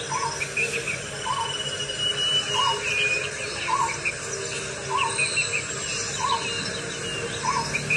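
Forest birds and insects: one bird repeats a short, even note about once a second, some nine times, over scattered higher chirps and a thin, steady insect-like whine.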